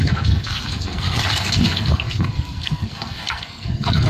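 Water sloshing, splashing and trickling in a plastic bucket as a hand reaches in among the fish, with small splashes throughout and a low rumble underneath.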